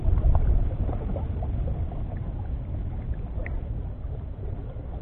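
Low, even rumble of wind on the camera microphone that fades steadily, with a few faint clicks.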